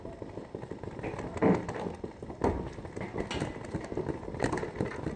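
A paintball marker fires a single sharp shot about three-quarters of the way in, after two duller pops about a second apart near the start.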